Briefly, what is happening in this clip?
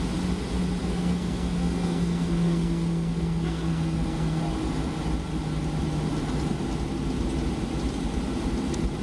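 Cabin noise of a Boeing 737-800 rolling along the runway after landing, heard beside the wing: a steady low rumble with an engine hum that slowly falls in pitch.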